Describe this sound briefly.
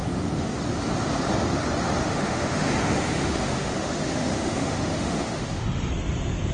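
Ocean surf breaking and washing up a sandy beach, swelling and ebbing, with wind buffeting the microphone.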